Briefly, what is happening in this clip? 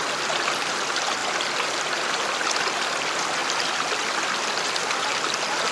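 Creek water running in a steady rush, with no pauses or changes.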